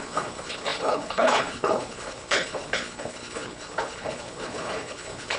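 Light knocks, clicks and scraping of wood on the saw table as a wooden dial-indicator jig is slid and fitted into the table saw's slot by hand, with a few sharper taps scattered through.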